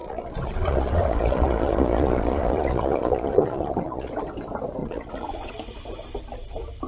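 Water rushing and bubbling in a dense, flickering wash. A faint high ringing shimmer comes in about four and a half seconds in and cuts off just before the end.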